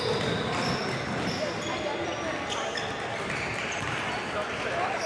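Basketball game sounds on a hardwood court: the ball bouncing and sneakers squeaking in short, high chirps, over steady crowd and player chatter.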